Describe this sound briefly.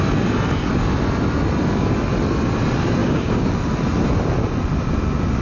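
Heavy wind rush on the microphone of a moving motorcycle at road speed, with the 2015 Yamaha FZ-07's parallel-twin engine running steadily underneath.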